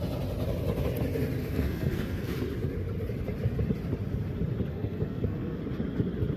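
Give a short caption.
Narrow-gauge steam locomotive hauling passenger coaches, growing steadily louder as it approaches and running loud and close as it and its coaches pass by.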